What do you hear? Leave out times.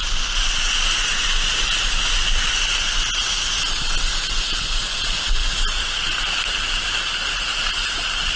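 Steady rush of a mountain river flowing over rocks and small falls, with an uneven low rumble underneath and a few faint clicks.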